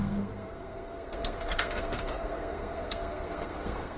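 A few scattered key clicks from typing on a computer keyboard. A low hum dies away in the first half second.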